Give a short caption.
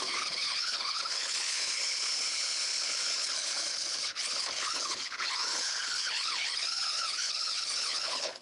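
Traxxas Rustler RC truck's brushed electric motor and drivetrain whining at a high pitch that rises and falls with the throttle. It runs in long stretches with a few short breaks where the throttle is let off.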